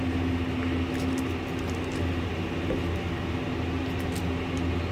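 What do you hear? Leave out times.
Steady low mechanical hum over a faint even hiss, with a few faint ticks now and then.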